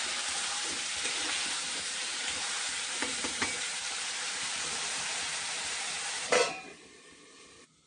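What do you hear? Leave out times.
Taro pieces sizzling in hot oil in a kadhai and being stirred.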